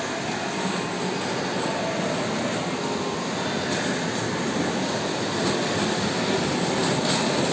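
Electric bumper cars driving around an arena: a steady rumbling whir of motors and wheels rolling on the floor, with a faint wavering whine.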